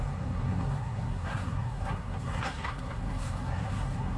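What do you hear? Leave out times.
JCB 3DX backhoe loader's diesel engine running steadily under load as the backhoe arm digs.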